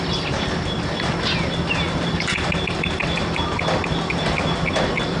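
A faint run of short, high chirps from a small animal, starting about two and a half seconds in, quick at first (about five a second) and then slowing.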